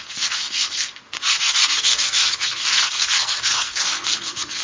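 A white cleaning wipe rubbed quickly back and forth across the glass of a Holley EFI dash display, wiping off fingerprints. The scratchy strokes come fast, with a short pause about a second in.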